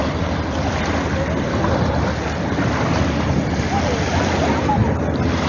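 Small waves washing in on a pebble beach, a steady sound of surf, with wind noise on the microphone.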